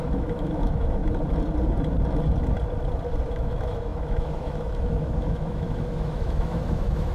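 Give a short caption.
Wind buffeting the microphone of an action camera mounted on a moving road bicycle's handlebars, over a low rumble from the ride.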